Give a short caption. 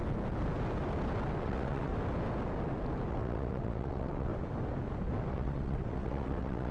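Motorcycle riding at speed: a steady rush of wind over the microphone dominates, with the engine's low drone underneath.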